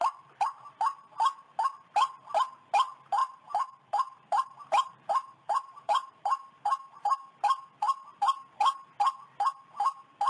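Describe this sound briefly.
White-breasted waterhen calling.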